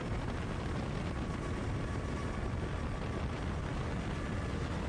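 Go-kart engine running steadily at high revs under full throttle, the kart gaining a little speed, with wind rushing over the onboard microphone.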